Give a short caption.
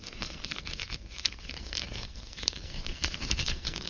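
Rubber gloves rubbing and crinkling close to a binaural microphone.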